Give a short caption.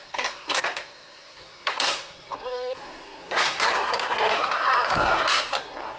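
Bambu Lab A1 Mini 3D printer with a Swapmod automatic plate-swap kit running its plate-change cycle: the motors drive the bed and swap mechanism in long noisy stretches, with repeated sharp clacks and knocks as build plates are pushed off and pulled in from the tray.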